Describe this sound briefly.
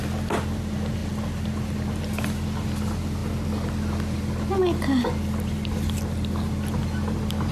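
A cat purring steadily and low while it licks and grooms a kitten, with soft wet licking sounds.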